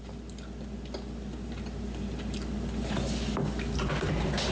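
A steady low hum in a kitchen, with a few sharp knocks and clicks of things being handled near the counter in the last two seconds.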